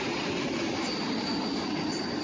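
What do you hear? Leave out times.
An EU07 electric locomotive and its train of passenger coaches roll past at station-entry speed, with a steady rumble and many short clicks of wheels crossing rail joints.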